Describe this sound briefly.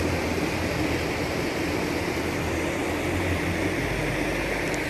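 Steady drone of a vehicle driving along a road, engine and road noise together.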